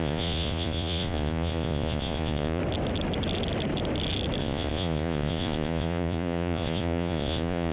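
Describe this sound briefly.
Steady road and wind noise from a camera riding on a moving vehicle, with a constant low hum underneath.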